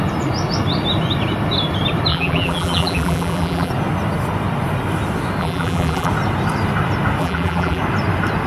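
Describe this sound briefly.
Steady low drone of a large container ship and its tug under way, even and unchanging throughout.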